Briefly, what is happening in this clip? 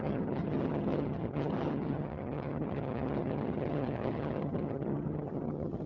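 Gusty sea wind buffeting the camera's microphone: a loud, steady rush of wind noise.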